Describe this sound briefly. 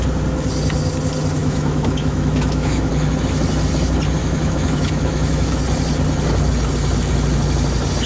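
Steady drone of a small fishing boat's engine and hydraulic net hauler running while a gill net is hauled aboard, with a higher hiss coming and going.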